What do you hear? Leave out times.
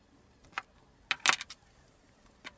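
Small metal pipe fittings and an airbrush regulator clicking and clinking as they are handled and threaded together. A few sharp ticks stand out, with soft rustling from handling and thread-seal tape between them.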